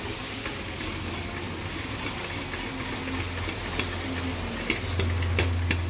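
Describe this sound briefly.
Clicks and metallic rattles of a hydraulic floor jack's spring-loaded pump-handle socket being pushed down and springing back on its return springs.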